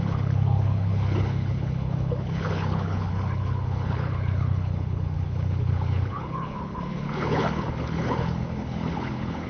Small fishing port, Birds singing, Sound wave
Zoom H2n MS+XY